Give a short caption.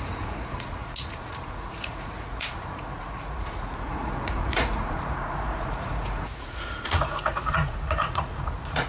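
Scattered small clicks and taps of a brass ball catch being handled and fitted to a wooden cabinet frame, over a low steady hum.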